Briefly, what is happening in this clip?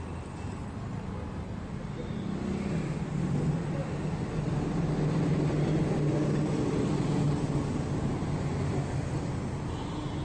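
Street traffic rumble.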